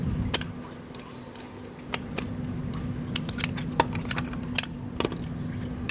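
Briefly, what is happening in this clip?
Small metal clicks and clinks as the pin and worn pads are worked out of a Yamaha Aerox 155's rear brake caliper with pliers.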